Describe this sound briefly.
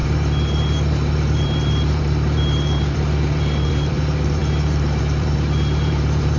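Heavy truck engines from a concrete mixer truck and trailer concrete pump running at a steady low rumble.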